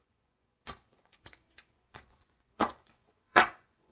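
A deck of tarot cards being shuffled by hand: about five sharp snaps of the cards, with lighter ticks between them, the last two loudest.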